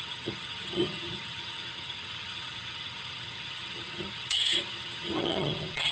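Hands working a small screwdriver on the plastic and metal parts of a dismantled Daisy Powerline 880 air rifle: light handling noise, then a sharp click nearly four and a half seconds in, a short rustle, and a second sharp click about a second and a half later.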